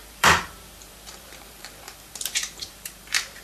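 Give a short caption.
Eggs being cracked: three sharp knocks of eggshell against a hard edge.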